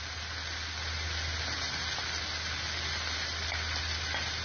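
Hot onion-masala gravy sizzling steadily in a nonstick frying pan, over a steady low hum. Two light clicks near the end as fried prawns are scraped off a plate into the pan.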